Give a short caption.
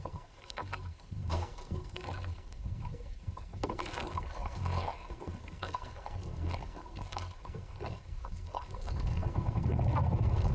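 Small outrigger fishing boat's engine running at idle, with a low steady rumble.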